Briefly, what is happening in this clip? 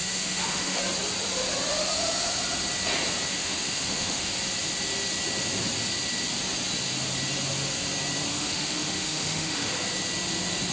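Pulp bleaching machinery running: a steady mechanical hiss and drone from its drive motors, rollers and drum, with a thin steady whine over it.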